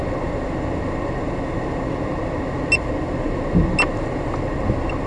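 Cabin noise inside a Renault Sandero creeping across a parking lot: a steady low hum of engine and tyres, with two light clicks about a second apart midway through.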